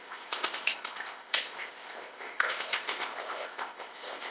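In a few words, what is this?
cable handling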